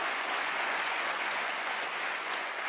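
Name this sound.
audience applause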